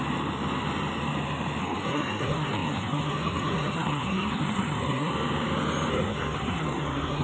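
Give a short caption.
Yanmar YH700 rice combine harvester running steadily while it cuts standing rice: a constant, loud drone of its diesel engine and threshing machinery.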